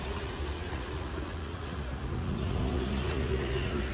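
A motor engine running, its steady hum coming in about halfway through and lasting to the end, over a constant rush of outdoor noise.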